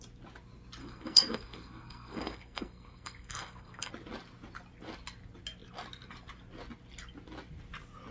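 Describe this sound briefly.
Two people chewing crunchy flake cereal in milk, with spoons scraping and clinking against ceramic bowls; a single sharp clink.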